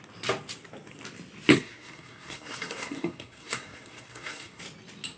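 A wrapped cardboard gift box being handled: scattered light knocks and rustles, with one sharper knock about one and a half seconds in.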